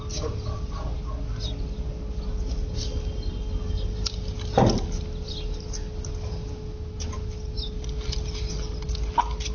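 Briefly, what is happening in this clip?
A hen clucking.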